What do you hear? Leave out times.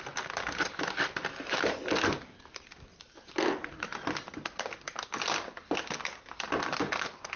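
Metallised anti-static bag crinkling and crackling as it is opened and handled and a circuit board is pulled out of it, in irregular bursts with short pauses.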